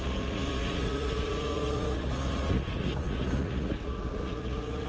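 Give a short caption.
Aprilia SX 50's 50 cc two-stroke engine pulling under way.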